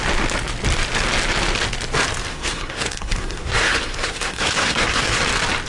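A plastic zip-top bag of flour and seasoning crinkling in irregular bursts as it is worked by hand to mix it.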